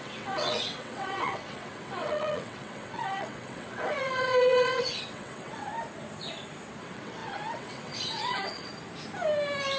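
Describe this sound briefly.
A puppy whining and crying in a series of drawn-out cries that fall in pitch, with shorter whimpers between them.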